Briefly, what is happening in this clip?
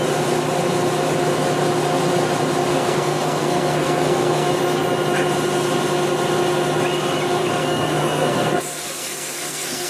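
Citizen A320 Swiss-type CNC lathe running a machining cycle behind its closed door, with coolant spraying in the work zone: a steady machine whine made of several held tones over a low hum.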